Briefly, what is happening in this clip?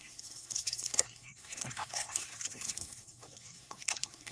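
Canoe paddling.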